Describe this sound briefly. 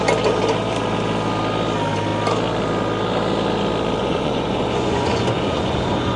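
Kioti CK2510 compact tractor's three-cylinder diesel engine running steadily as the tractor drives and works the loader.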